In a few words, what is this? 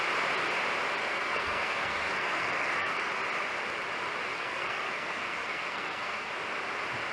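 rain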